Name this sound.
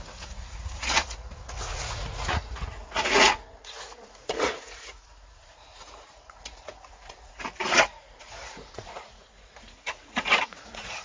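trowel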